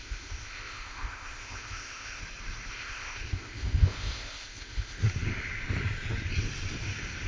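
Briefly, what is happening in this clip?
Wind buffeting the microphone of an action camera carried while skiing.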